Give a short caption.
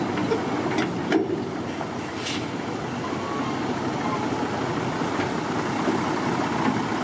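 Heavy dump truck running, a steady engine and road noise.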